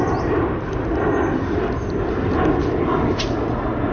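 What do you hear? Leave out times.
Airplane droning overhead, a steady rumble.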